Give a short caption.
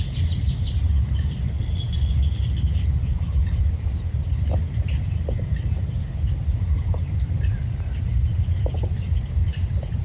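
Steady high-pitched insect trill, such as crickets, running without a break, over a low rumble, with faint bird chirps scattered through.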